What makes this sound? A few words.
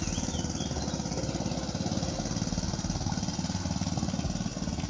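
engine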